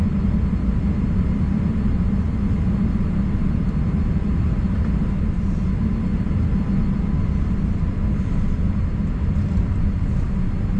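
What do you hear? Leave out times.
Cabin noise of a Boeing 787-9 taxiing.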